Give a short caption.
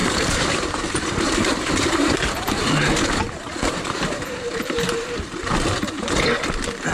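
Riding noise of a Sur-Ron Light Bee electric dirt bike on a rocky descent: tyres and chassis rattling and crunching over loose rock, picked up by an on-board camera.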